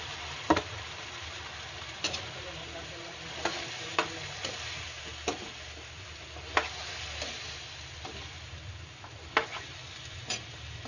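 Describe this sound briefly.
Cubed squash sautéing in hot oil in a wok, sizzling steadily while a metal spatula stirs it, with frequent sharp clinks of the spatula against the pan.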